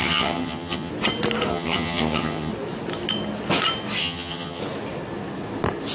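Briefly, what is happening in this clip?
A small metal tool clinking and scraping against the crown cap and neck of a clear glass beer bottle as the cap is pried off.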